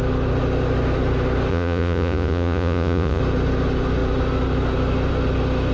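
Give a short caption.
Motorcycle engine running steadily under way.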